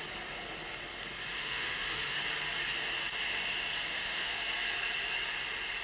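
Steady city street noise of traffic, growing a little louder and brighter about one and a half seconds in, with one faint click near the middle.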